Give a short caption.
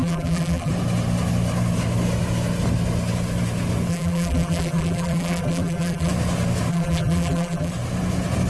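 Kincaid 8-XP plot combine running steadily while harvesting, a constant engine drone under the clatter of its threshing machinery.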